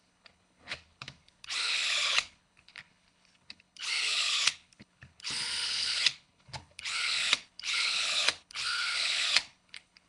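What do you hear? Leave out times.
Small electric screwdriver driving the housing screws of a cordless impact driver, in about seven short runs whose pitch drops as each screw tightens and seats; the first run is the longest. Before that, a few light clicks of parts being handled.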